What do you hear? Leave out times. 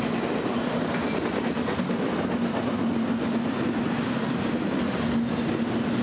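Double-stack intermodal freight train's well cars rolling past at speed: a steady rumble of steel wheels on rail, with a steady low hum held through most of it.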